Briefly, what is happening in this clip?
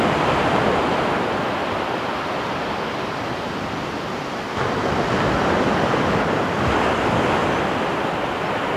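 Gentle surf on a sandy beach.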